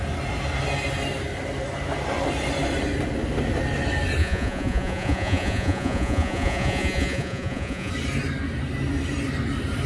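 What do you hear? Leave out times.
Freight train's cars rolling past in a steady rumble, steel wheels squealing faintly on the rails at times.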